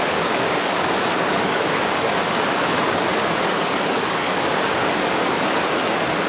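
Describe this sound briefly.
Rain falling steadily, an even hiss that holds level throughout.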